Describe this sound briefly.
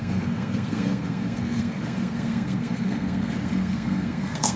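Steady low rumbling background noise with a constant hum, unchanging and without distinct events.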